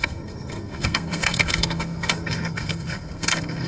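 Crinkling and clicking of a cut plastic 2-liter bottle being handled and pressed into place by fingers, in many short sharp clicks with a louder one about two seconds in. A low steady hum comes in about a second in.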